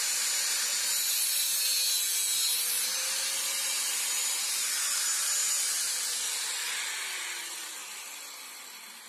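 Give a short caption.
Electric angle grinder with its disc against a small metal pipe fitting, running steadily with a loud grinding rasp.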